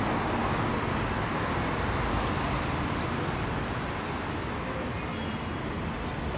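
Steady city street noise with road traffic running.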